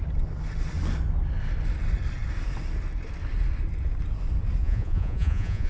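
Steady low wind rumble buffeting the microphone on an open boat, with water noise underneath.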